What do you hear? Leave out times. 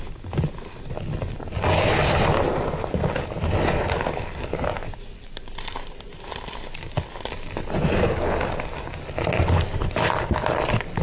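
Reformed gym chalk bars crushed and crumbled by hand: dry, crunchy cracking of the blocks and crumbling chunks with powdery rustling, coming in uneven spells.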